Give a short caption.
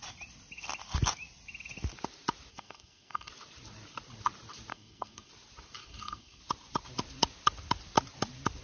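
A wooden stick used as a pestle pounding and grinding green chilies in a metal cup.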